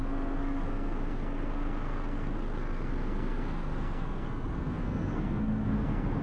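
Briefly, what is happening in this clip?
BMW M2 CS Racing's twin-turbo inline-six heard loud from inside the cabin under hard track driving. The engine note climbs and drops several times over a heavy haze of road and wind noise.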